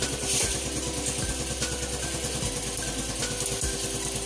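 A small engine idling steadily, with a few light metallic clicks as an 8 mm box wrench works on a tappet cap.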